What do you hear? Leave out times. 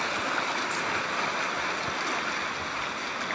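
River water rushing steadily around an inner tube riding the current, an even, unbroken rush.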